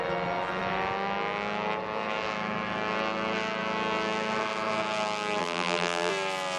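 Aircraft engine noise from a plane flying past overhead, with a slow sweeping, phasing whoosh as it moves across the sky.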